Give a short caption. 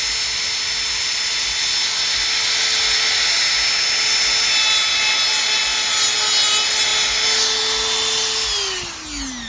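Handheld rotary tool with a sanding drum running at a steady high whine while sanding the cut edge of a wooden cutout, the rasping of the abrasive on the wood coming and going as it is worked along the edge.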